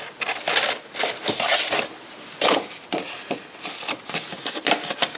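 Sheet of stamped cardstock being handled on a worktable: paper rustling, with a sharp tap about two and a half seconds in and another near the end.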